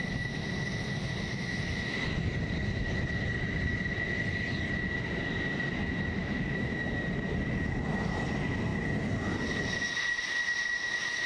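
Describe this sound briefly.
F-16 fighter jet engines running: a steady high-pitched whine over a rumble as the jets taxi, changing character at the cuts.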